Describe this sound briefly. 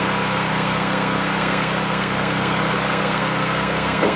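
Timberking 1600 portable band sawmill running, its engine going steadily while the band blade cuts through an oak log.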